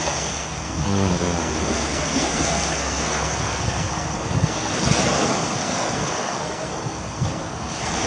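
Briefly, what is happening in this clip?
Small waves washing up on a sandy shore, the surf swelling and easing, with wind buffeting the microphone.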